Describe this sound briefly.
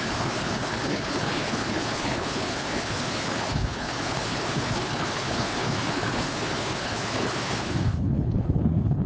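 Hurricane wind driving heavy rain, a steady loud hiss.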